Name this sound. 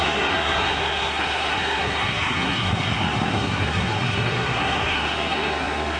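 referee whistle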